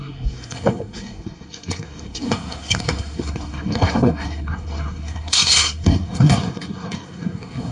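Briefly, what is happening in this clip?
Small livestock bleating, with scattered knocks and clinks and a steady low hum underneath.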